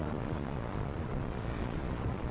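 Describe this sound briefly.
Waves breaking and washing against jetty rocks, a steady loud rush, with wind buffeting the microphone.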